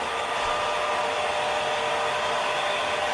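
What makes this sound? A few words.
mechanical hum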